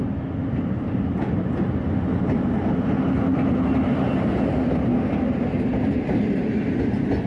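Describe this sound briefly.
Passenger train headed by a diesel locomotive rumbling past.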